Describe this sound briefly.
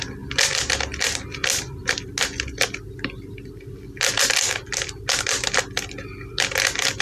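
A ShengShou 3x3 speedcube turned fast by hand: dense runs of plastic clicking and clacking as the layers snap round, on a cube the owner finds stiff to turn.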